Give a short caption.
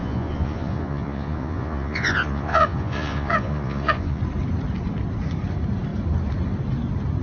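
Rainbow lorikeets giving short chirps and squawks in scattered clusters, over a low steady background rumble.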